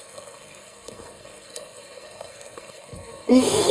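Chicken in curry seasoning sizzling faintly in a hot frying pan. About three and a half seconds in comes a sudden loud burst of noise, a close-by scrape or knock.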